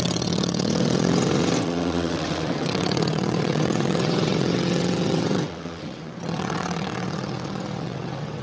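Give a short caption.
Freshly rebuilt Matchless G12 650 cc parallel-twin motorcycle being ridden, its engine note rising in pitch and dropping away again several times as it accelerates through the gears.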